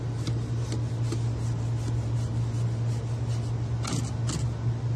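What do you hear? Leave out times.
A steady low machine hum, with a few short scrapes and taps as wet cement mortar is packed by hand around a PVC drain pipe joint.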